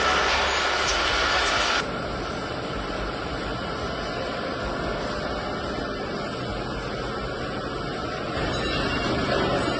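Steady rumbling noise of machinery in a large factory hall, with no clear rhythm. Its sound changes abruptly about one and a half seconds in.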